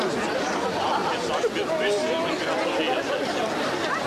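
Crowd chatter: many people talking at once close around, overlapping voices with no single clear speaker.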